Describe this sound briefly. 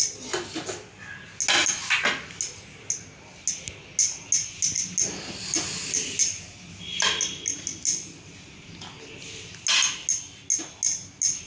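Steel spoon clinking and scraping against a ceramic bowl while tossing a chickpea salad: irregular runs of sharp clicks with short pauses between them.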